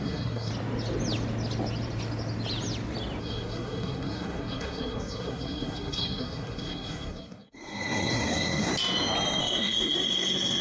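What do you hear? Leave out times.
Street noise with many short, high, falling chirps.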